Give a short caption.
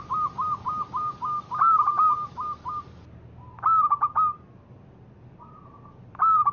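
Zebra dove (perkutut) cooing.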